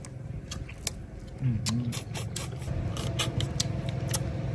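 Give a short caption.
People eating steamed duck: chewing, with many scattered short clicks and scrapes over a low steady hum.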